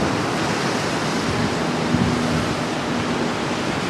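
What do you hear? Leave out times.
Ocean surf washing over a rocky shore, a steady rushing noise, with wind buffeting the microphone.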